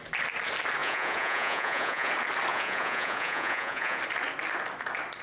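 Audience applauding, a dense, steady clapping that starts abruptly and dies away near the end.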